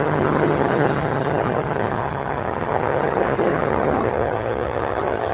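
Jet engine noise from an F-16 fighter flying over: a steady, rushing roar that swells near the end.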